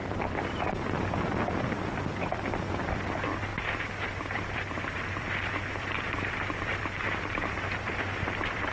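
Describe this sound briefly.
Hooves of two horses clopping irregularly on stony ground as they walk on. Under them runs the steady hiss and low hum of an old optical film soundtrack.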